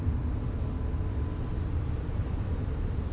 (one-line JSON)
{"title": "ratingen west - tennishalle", "description": "lüfung und schallresonanzen ein einer aufblasbaren tennishalle\nsoundmap nrw:\nsocial ambiences/ listen to the people - in & outdoor nearfield recordings", "latitude": "51.29", "longitude": "6.81", "altitude": "41", "timezone": "GMT+1"}